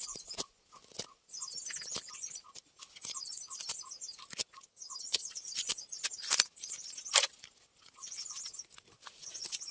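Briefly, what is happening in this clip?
A knife cutting and scraping a whole catla fish, giving irregular crunching clicks.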